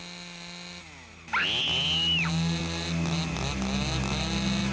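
Chainsaw engine sound, revving up sharply about one and a half seconds in, then running on with a steady pulsing beat.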